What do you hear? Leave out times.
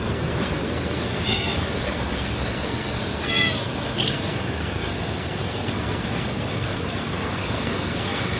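Domestic cat meowing.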